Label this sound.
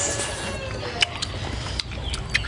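snail shells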